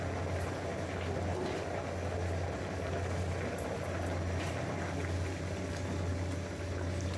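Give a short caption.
Rice pulao bubbling as it boils in a nonstick pan on a gas stove, over a steady low hum.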